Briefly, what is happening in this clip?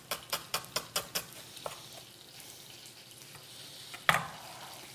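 Chef's knife finely dicing an onion on an end-grain wooden chopping board.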